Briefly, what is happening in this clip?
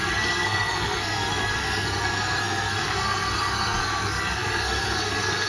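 Light taps and clicks over a low hum.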